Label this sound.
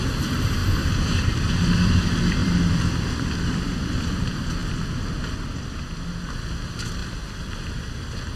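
wind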